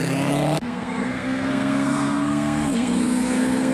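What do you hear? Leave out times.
Rally cars at full throttle on a tarmac stage: a Subaru Impreza's flat-four climbs in revs as it accelerates out of a bend.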